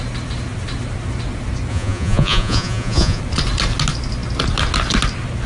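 Typing on a laptop keyboard: irregular key clicks, several a second, starting about two seconds in over a faint low hum.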